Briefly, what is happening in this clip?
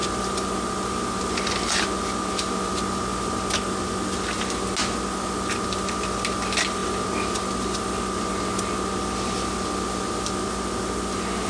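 A steady electrical or appliance hum, one low tone and one higher whine. Over it come a few faint, sharp clicks and ticks as a small quail carcass is handled and its skin is peeled back by hand.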